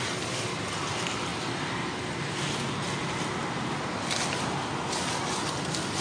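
Steady rushing background noise, with a few faint scratchy ticks in the second half.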